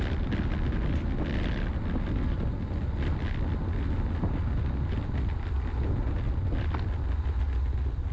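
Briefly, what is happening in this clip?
Wind buffeting an action camera's microphone on a moving road bicycle: a steady, loud, low rumble with scattered short clicks.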